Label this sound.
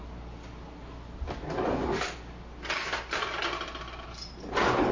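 baking pan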